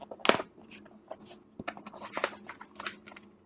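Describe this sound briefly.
Pages of a picture book being opened and turned by hand: a scatter of soft paper rustles and crinkles.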